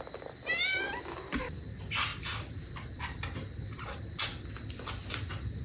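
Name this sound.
cat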